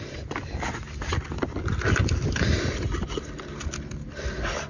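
Light clicks and scraping from handling oil filter parts and their packaging, with one sharper click a little past one and a half seconds in.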